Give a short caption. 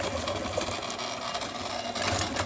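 Portable cement mixer running with its drum tipped, emptying mortar into a wheelbarrow.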